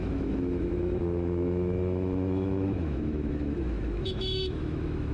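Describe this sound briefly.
Kawasaki Z900's inline-four engine and exhaust heard from the rider's seat, pulling hard with its pitch climbing through the gears.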